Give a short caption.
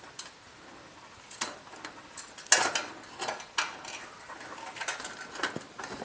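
Scattered metallic clicks and knocks of mountaineering gear on an aluminium ladder, irregular rather than rhythmic.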